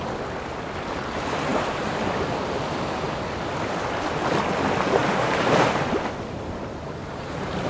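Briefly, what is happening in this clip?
Small waves washing up onto a sandy beach.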